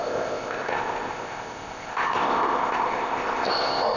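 Badminton rally in a large echoing hall: a sharp racket strike on the shuttlecock about two seconds in, a lighter knock about a second in, and squeaking shoes on the court floor near the end.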